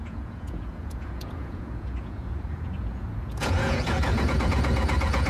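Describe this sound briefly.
Push-button start of a 6.1 Hemi V8: after a few faint clicks.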